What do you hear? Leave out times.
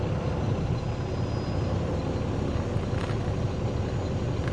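On board a NABI 416.15 transit bus: its Caterpillar C13 ACERT diesel engine running with a steady low drone.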